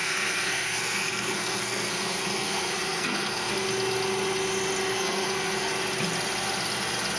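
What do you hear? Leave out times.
Spartan PA 13/2 automatic horizontal bandsaw running under power: a steady machine hum with a faint higher whine above it.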